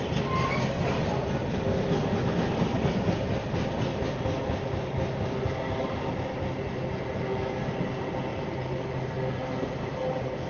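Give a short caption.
Long train of empty container flat wagons rolling past, with repeated clicks of the wheels over the rail joints. Underneath, a steady hum from the Class 66 diesel locomotive's two-stroke V12 engine as it pulls the train away.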